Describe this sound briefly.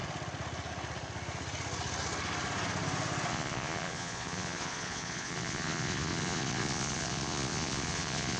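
A small engine running steadily.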